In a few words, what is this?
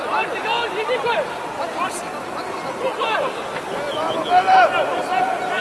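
players shouting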